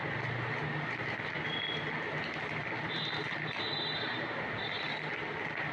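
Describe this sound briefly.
Plastic biscuit wrappers crinkling and clicking as they are handled and pecked at by a young green parakeet.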